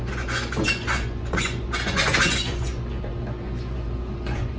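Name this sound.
bicycle wheel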